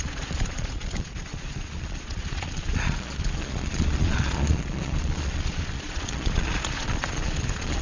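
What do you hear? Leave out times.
Diamondback Hook mountain bike ridden fast down a dirt trail, heard through an action camera: wind buffeting the microphone in a steady rumble, with tyres on loose dirt and the bike clattering and knocking over bumps at irregular intervals.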